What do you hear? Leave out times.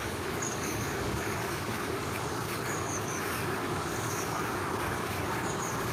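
Steady buzzing of insects in a summer meadow, with faint high chirps now and then.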